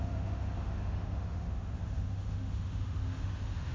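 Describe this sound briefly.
Vintage farm tractor engines running slowly at low revs, a steady low engine beat with no change in speed.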